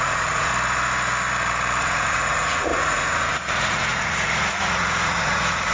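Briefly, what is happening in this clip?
Farm tractor's diesel engine running under load as it pulls a heavily overloaded sugarcane trolley.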